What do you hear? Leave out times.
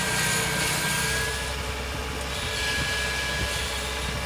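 Kubota crawler combine harvester's diesel engine running steadily as the machine drives across the field, a low drone with occasional brief knocks and rattles.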